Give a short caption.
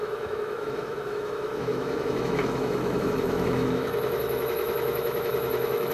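Precision Matthews PM-727 bench milling machine running with a steady hum.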